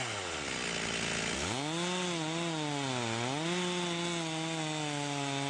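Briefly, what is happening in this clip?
Two-stroke petrol chainsaw cutting into a large tree stump, the engine pitch sagging under load and picking up again as the chain bites through the wood.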